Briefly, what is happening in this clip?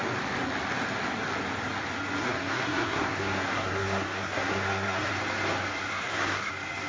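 Speidel electric onion grinder running with a steady motor hum.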